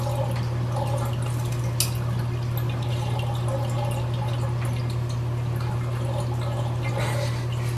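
Steady low hum with faint water dripping into a filled bathtub, and a few light ticks.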